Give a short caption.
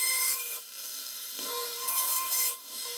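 Makita compact trim router with a flush-trim bit spinning up and running with a steady high whine, broken by repeated short rasping cuts as the bit chews off the protruding plywood teeth along the hull's chine.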